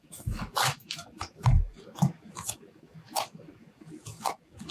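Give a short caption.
Hands squeezing and kneading a shaggy flour-and-milk bun dough.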